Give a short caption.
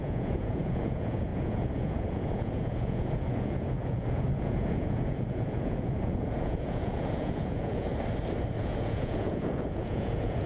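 Suzuki GSX1400 inline-four motorcycle cruising at steady motorway speed: heavy wind rush on the microphone over the engine's steady low hum.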